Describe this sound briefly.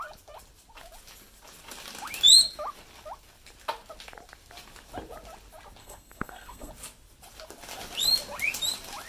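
Guinea pigs wheeking: loud, short, high-pitched squeals that rise in pitch.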